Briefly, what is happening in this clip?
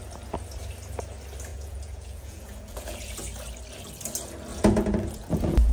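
Water running from a handheld shower head, spraying and splashing in a small tiled bathroom, with scattered drips and light knocks.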